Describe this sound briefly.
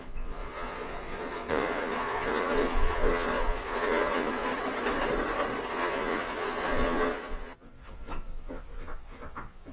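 Hand-cranked wooden box mill grinding whole spice seeds.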